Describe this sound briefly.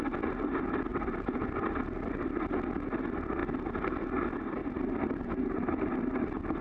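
Steady, muffled rushing noise of a dog sled running on a snowy trail behind a four-dog Siberian husky team: runners sliding over snow and air rushing past, heard through the camera's waterproof case.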